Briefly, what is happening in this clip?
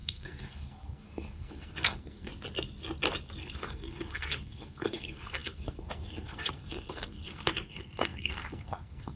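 A person chewing mouthfuls of stir-fried Thai basil minced pork and rice: quiet chewing with many small wet clicks, taken close to the microphone.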